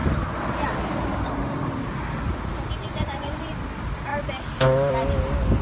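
Steady road traffic noise with a low rumble, under faint voices. About five seconds in a louder, wavering voice cuts in.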